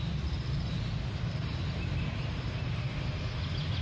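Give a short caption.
Birds chirping over a steady low rumble of outdoor background noise.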